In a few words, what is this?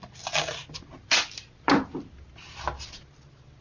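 cordless drill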